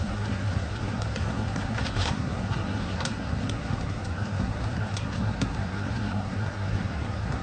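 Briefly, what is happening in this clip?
Egg sizzling steadily in a frying pan over a constant low hum.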